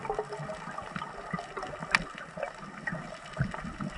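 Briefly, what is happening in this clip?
Scuba diver's regulator underwater.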